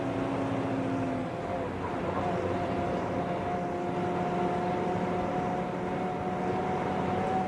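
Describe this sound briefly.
A 1994 TMC RTS transit bus under way, its Detroit Diesel Series 50 four-cylinder diesel running steadily with a whine from the drivetrain that rises slowly as the bus gathers speed.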